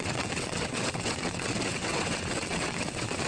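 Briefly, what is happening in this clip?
Caterham Roadsport race car's engine running hard at speed, heard from an onboard camera under heavy wind noise on the microphone.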